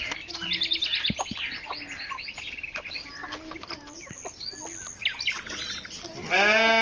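Small birds chirping in quick high twitters, with scattered short animal calls. About six seconds in comes a loud animal call lasting about a second.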